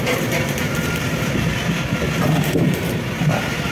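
A few light knocks and clicks of metal pump parts being handled on a workbench, over a steady background noise. The knocks come in a small cluster about two and a half seconds in and again near the end.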